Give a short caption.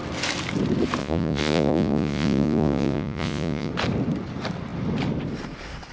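Footsteps crunching over dry corn stubble, a scatter of sharp crackling snaps at irregular intervals, over low wind and faint distant voices.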